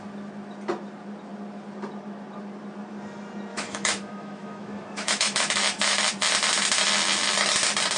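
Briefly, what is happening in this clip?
Arc welding spot welds into a 1974 Plymouth Duster's sheet-metal floor pan.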